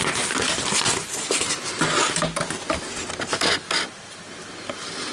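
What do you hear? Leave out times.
Paper and cardboard packaging being handled.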